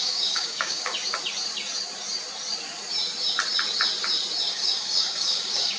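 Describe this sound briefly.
Steady, fast-pulsing chorus of insects, with a few short runs of rapid clicks.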